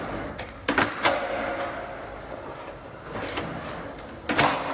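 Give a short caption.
Skateboard on a smooth concrete parking-garage floor: wheels rolling, broken by many sharp pops, board clacks and landings from flat-ground tricks.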